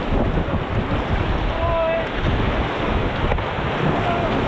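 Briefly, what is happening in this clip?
Ganges white-water rapids rushing and splashing around an inflatable raft, with wind buffeting the microphone.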